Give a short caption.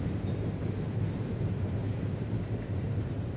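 Freight cars of a unit trash train, loaded with trash containers, rolling past on the rails: a steady, continuous rumble of wheels and cars.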